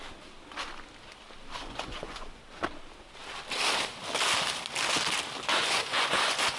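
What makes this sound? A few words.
footsteps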